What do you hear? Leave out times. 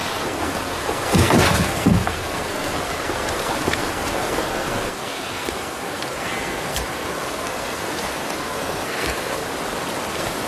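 River rapids rushing steadily over rocks.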